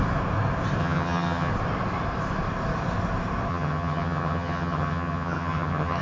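1969 Duewag GT8 eight-axle articulated tram running at a steady speed: a steady drive hum with a thin whine over the running noise.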